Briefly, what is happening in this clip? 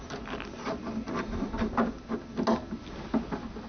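Torx screws being turned out of the side of an HP 8711C network analyser's metal case with a hand Torx driver: irregular small metal clicks and taps as the driver seats and the screws come loose.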